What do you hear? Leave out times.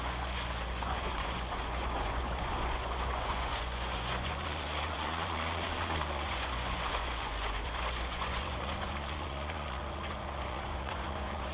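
SUV engine revving up and falling back again and again as it drives over a muddy track, with tyres churning through the mud and wind buffeting the microphone on the outside of the vehicle.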